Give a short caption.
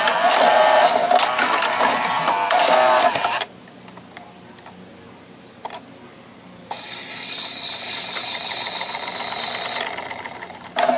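Sony 10-disc CD changer mechanism running with its cover off: small motors whirring and gears clicking as it shifts discs and spins one up. It goes in several runs with short pauses.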